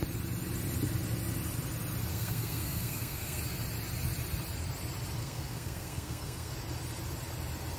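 A steady low rumble with a light hiss above it, unchanging throughout.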